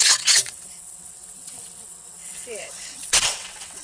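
Gunshots in the open: two sharp cracks in quick succession, then a third, louder and heavier shot about three seconds later.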